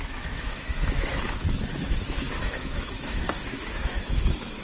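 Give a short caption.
Electric mountain bike riding down a rough dirt trail: tyres rolling over the ground and the bike jolting and rattling over bumps, under a steady hiss.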